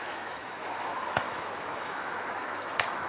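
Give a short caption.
Beach volleyball being struck by players' hands and forearms during a rally.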